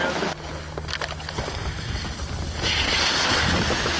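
Wind rumbling on the camera microphone, with a rush of hiss swelling about three seconds in.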